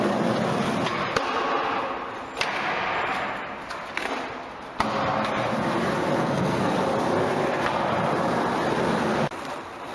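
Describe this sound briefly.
Skateboard wheels rolling over smooth concrete, a steady rolling noise broken by sharp clacks and knocks as the board is popped, landed and slid along a concrete ledge.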